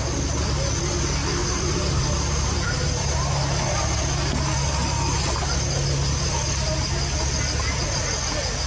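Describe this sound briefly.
Outdoor forest ambience: a steady high insect-like drone over a continuous low rumble.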